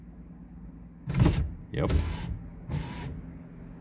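Newly replaced power window motor in a Fox-body Ford's passenger door running and raising the glass, starting a little over a second in and going on in uneven loud bursts until about three and a half seconds in; the motor is working.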